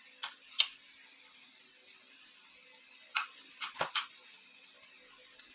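A few short clicks and taps from handling food and dishes at a table, the loudest a low knock about three and a half seconds in as a peeled mango is set down on a plate, over a faint steady hum.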